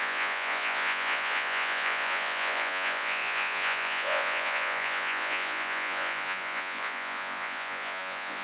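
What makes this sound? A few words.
applause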